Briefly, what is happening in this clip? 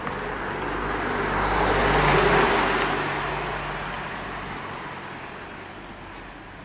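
A motor vehicle passing by on the road.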